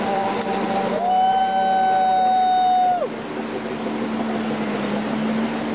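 Hydrodyne ski boat engine running at speed across open water. Its pitch rises about a second in, holds, then drops off sharply a little after three seconds as the throttle comes back, leaving a lower steady engine hum with water and wind noise.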